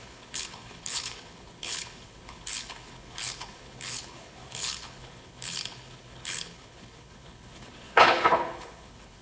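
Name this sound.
ratchet wrench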